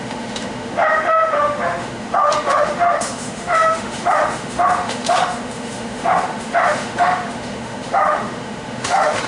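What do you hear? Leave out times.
Dogs barking over and over: short, sharp barks, some single and some in quick runs of two or three.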